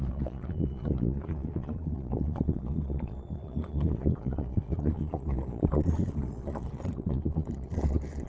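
Wind buffeting the microphone in uneven gusts, with many small irregular knocks.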